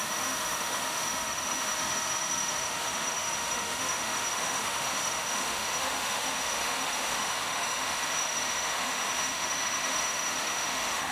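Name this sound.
diesel train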